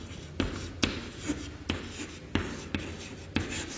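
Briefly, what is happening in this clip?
Chalk writing on a chalkboard: a run of sharp taps and short scratching strokes as a word is written.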